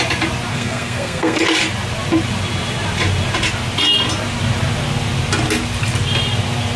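Plastic blender jar knocking and clicking against a plastic cup and the counter as thick papaya juice is poured out. Scattered sharp knocks, the strongest about one and a half seconds in, over a steady low hum.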